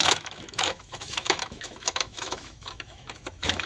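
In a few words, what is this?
sockets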